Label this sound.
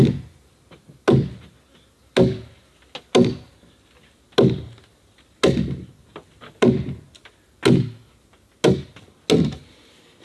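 axe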